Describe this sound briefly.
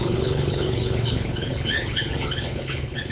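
A motor vehicle's engine passing by on the road.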